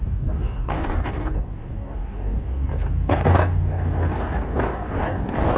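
Snowplow blade on a pickup truck scraping and crunching as it pushes snow across the pavement, in several bursts with the loudest about three seconds in, over the steady low running of the truck's engine.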